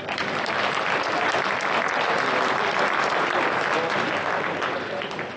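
Audience applause for a won point, made of many hand claps, swelling over the first two seconds and dying away toward the end.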